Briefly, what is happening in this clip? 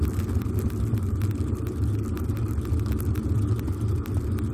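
Wind rumbling over the microphone of a phone carried on a moving bicycle, mixed with the bicycle tyres rolling on asphalt. The rumble is steady and low.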